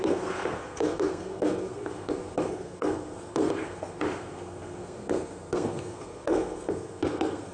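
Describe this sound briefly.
A stick of chalk writing on a chalkboard: a string of sharp, irregular taps and light scrapes as each stroke is made, in quick clusters with short pauses between words.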